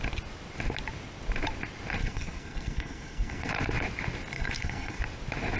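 Footsteps walking over a mossy forest floor littered with fallen sticks: irregular short crunches and cracks underfoot.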